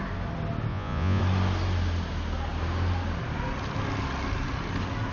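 Street traffic: a motor vehicle's engine hums close by, swelling from about a second in and easing off again about two seconds later, over steady road noise.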